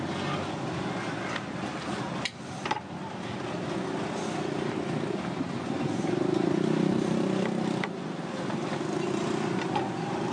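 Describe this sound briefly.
Steady street traffic hum, with a few sharp knocks of a steel cleaver against a wooden chopping board.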